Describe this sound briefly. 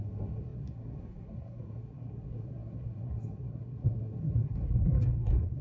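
Car driving at low speed, heard from inside the cabin.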